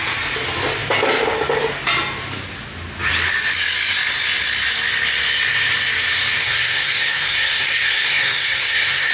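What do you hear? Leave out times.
Handheld angle grinder grinding down weld joints on a stainless steel tube frame: a steady abrasive hiss over the motor's whine.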